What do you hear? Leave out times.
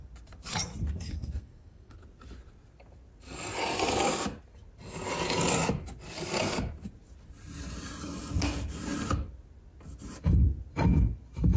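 Hand woodworking on a wooden hammer-handle blank.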